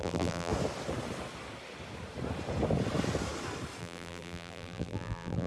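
Small waves breaking and washing up a sandy beach, the surf swelling and easing every few seconds, with wind buffeting the microphone.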